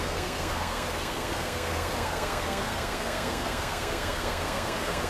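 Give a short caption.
Steady loud rushing noise with a constant low hum, with faint voices in the background.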